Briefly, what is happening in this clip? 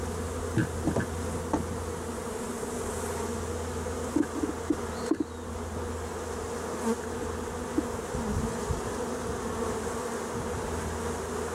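Honeybees humming steadily over an open hive full of bees.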